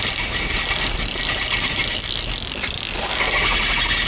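A fishing reel being cranked to bring in line: steady fine clicking and whirring of the reel's gears as a hooked fish is reeled up through the ice hole.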